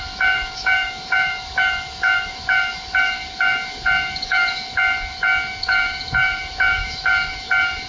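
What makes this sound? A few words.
train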